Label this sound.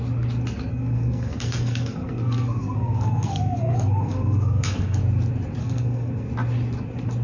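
paper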